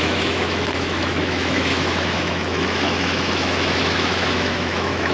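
Sailing yacht under way under engine in calm water: a steady low hum with water washing along the hull.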